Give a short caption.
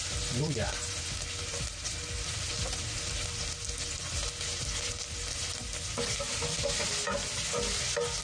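Garlic, onion and ginger sizzling in hot oil in a stainless steel pot while being sautéed. The steady sizzle is broken all through by the wooden spatula scraping and tapping against the pot.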